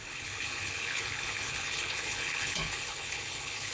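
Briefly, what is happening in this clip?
Vegetables, chicken and prawns sizzling as they stir-fry in a non-stick wok.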